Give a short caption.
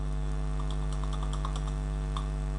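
Steady electrical mains hum carried on the recording.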